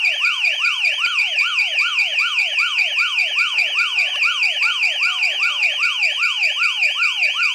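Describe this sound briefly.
HOMSECUR H700 burglar alarm siren going off after a motion sensor is triggered with the system armed.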